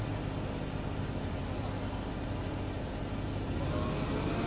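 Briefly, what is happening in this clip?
Diesel engine of a Hitachi long-reach demolition excavator running steadily under load.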